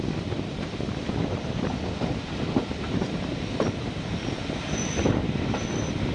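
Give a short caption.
Passenger train coaches running slowly into a station, wheels clicking irregularly over the rail joints.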